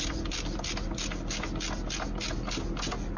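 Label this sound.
ratchet wrench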